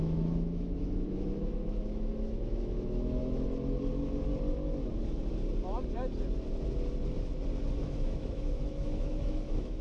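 BMW M car's twin-turbo straight-six heard from inside the cabin under hard acceleration. The engine note rises steadily for about five seconds, drops with an upshift of the dual-clutch gearbox, then climbs again, over steady road and wind noise.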